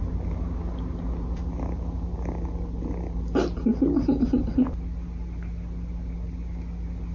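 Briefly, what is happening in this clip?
A ten-week-old kitten purring steadily close to the microphone.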